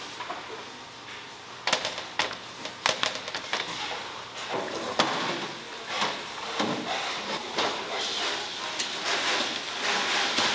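Aluminium sheet pans clanking and scraping against a stainless-steel rack as they are slid into it, a string of sharp metallic knocks starting about two seconds in.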